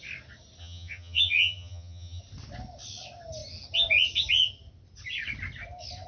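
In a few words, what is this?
birds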